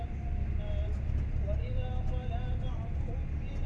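Steady low rumble of a road vehicle driving along, heard from inside.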